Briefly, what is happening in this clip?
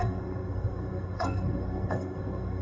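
Light handling clicks and taps, four in all and irregularly spaced, as fingers and a hand tool touch the parts and wiring inside an opened stereo receiver's chassis. A faint steady hum runs underneath.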